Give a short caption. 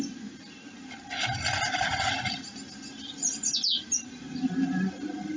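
Blue tit shuffling in its nest cup inside a wooden nest box: rustling of hair and moss and scratching clicks.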